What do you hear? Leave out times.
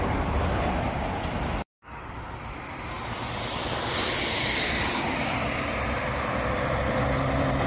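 Heavy articulated lorries driving past one at a time, with diesel engine drone and road noise, in three passes that each cut off abruptly.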